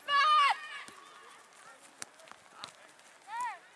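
High-pitched shouts from young football players: one long, wavering shout just after the start, then a few sharp knocks, and a shorter call near the end.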